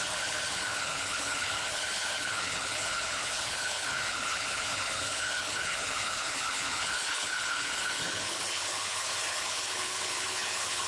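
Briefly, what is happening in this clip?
Electric facing tool (pipe planer) of a butt-fusion welder running and shaving the ends of plastic pipes pressed against it, a steady rasping whine.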